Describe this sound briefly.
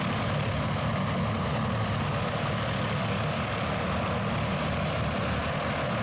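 Consolidated PBY-5A Catalina's two Pratt & Whitney R-1830 Twin Wasp radial engines running loud and steady.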